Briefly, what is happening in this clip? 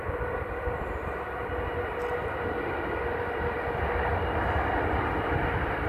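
A distant train running across the marshes, a steady far-off rumble with a faint hum.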